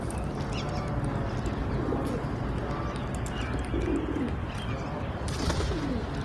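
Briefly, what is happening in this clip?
Wild birds calling.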